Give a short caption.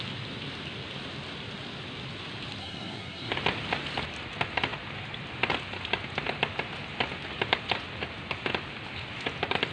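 Steady rain falling, an even hiss.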